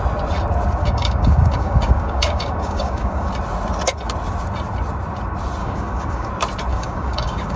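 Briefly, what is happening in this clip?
An exhaust oxygen sensor being unscrewed by hand from its threaded boss after an impact tool broke it loose: a handful of sharp metallic clicks and taps from the sensor and its cable.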